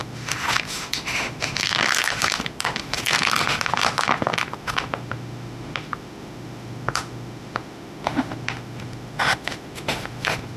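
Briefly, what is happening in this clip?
Clear plastic pickle pouch crinkling and crackling as it is squeezed and shaken to empty it, in three spells of crackling with scattered sharp clicks between.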